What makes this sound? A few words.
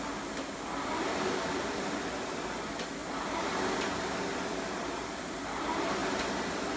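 rowing machine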